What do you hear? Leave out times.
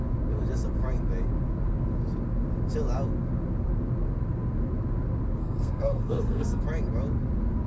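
Road and engine noise inside a moving car's cabin.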